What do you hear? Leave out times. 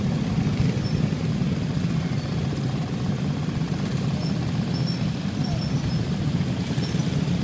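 A procession of minibikes with small engines puttering as they ride past one after another.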